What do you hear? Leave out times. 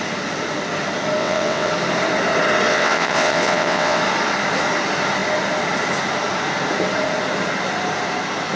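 Running noise of a JR Hokkaido 711 series electric train on the move, heard from the driver's cab: a steady rumble and hiss of wheels on rail, with a faint tone that rises a little in pitch.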